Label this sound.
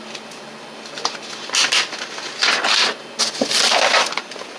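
paper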